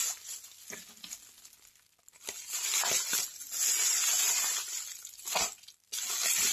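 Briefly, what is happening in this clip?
Cardboard box and plastic bubble wrap being handled: crinkling and rustling in bursts with pauses.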